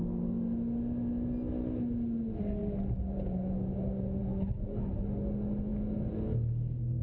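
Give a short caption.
Renault Sport hatchback four-cylinder engines driven hard around a circuit, recorded by cameras on the car body.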